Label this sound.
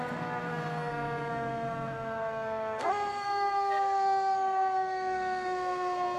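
fire engine siren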